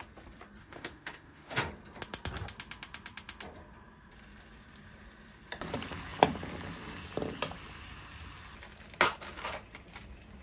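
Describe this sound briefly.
Kitchen handling sounds: silicone storage bags and containers knocked and set down.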